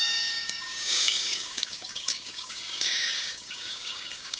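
A sharp metallic clink that rings on and fades over about a second, then two short scraping hisses about two seconds apart, over faint irregular ticking.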